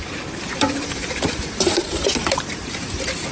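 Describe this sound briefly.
Ladle serving broth from a large metal stock pot.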